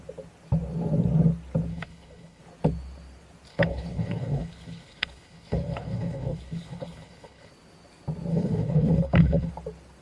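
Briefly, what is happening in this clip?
Paddling a small boat.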